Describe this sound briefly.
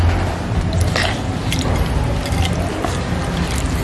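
Wet squishing and slopping of spicy chicken-feet salad in its sauce as it is spooned onto a glass plate, with scattered clicks of the metal spoon against the dish. A steady low hum sits underneath.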